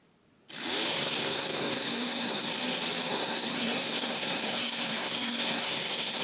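Small electric motor in the power bogie of a Hornby Class 92 model locomotive, run straight from wires held across its terminals. It starts suddenly about half a second in, with the polarity swapped so it turns the other way, and then whirs steadily at speed. The motor has just been oiled and is being run to work the oil into the moving parts.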